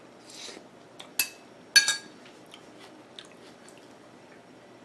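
A metal spoon clinking against a ceramic soup bowl, two sharp ringing clinks about a second and a half and two seconds in, after a short soft eating sound; a few faint ticks follow.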